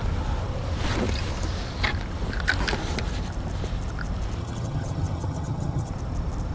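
Low, steady rumble of wind and water around a float tube on a pond, with a few light handling clicks and one sharp click a little under three seconds in.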